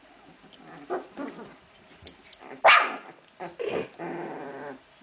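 Young Hungarian vizsla puppies play-fighting, with small growls and yips. One sharp, loud yelp comes about three seconds in, followed by a drawn-out call lasting about a second.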